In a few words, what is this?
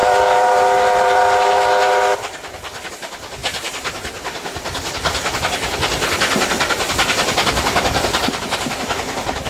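steam locomotive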